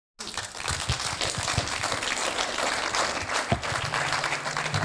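Audience applauding: many hands clapping, starting suddenly about half a second in and holding steady. A low steady hum joins about four seconds in.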